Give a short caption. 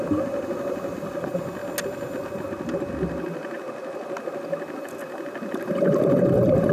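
Steady mechanical hum heard underwater, holding one tone.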